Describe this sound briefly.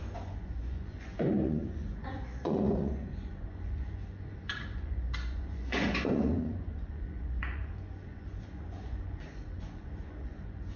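Pool cue and billiard balls: sharp clicks of the cue striking and the balls hitting each other.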